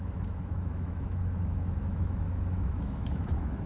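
Steady low rumble of a car heard from inside the cabin, picked up by a phone microphone.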